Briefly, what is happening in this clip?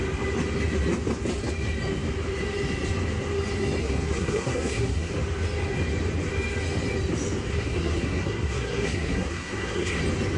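Coal train hopper cars rolling past close by: a steady, loud rumble of steel wheels on rail with a clickety-clack of the wheels. A steady high whine runs through it throughout.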